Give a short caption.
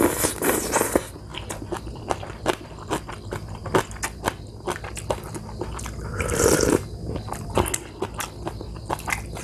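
Close-up eating sounds of instant ramen noodles: wet chewing with many small clicks, and four longer noodle slurps.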